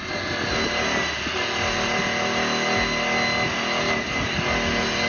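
Electric rotary polisher with a foam pad running steadily against the lip of a forged aluminium wheel, a steady motor whine over a rushing hiss. It stops abruptly near the end.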